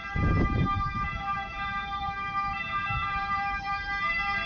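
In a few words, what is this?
ambulance siren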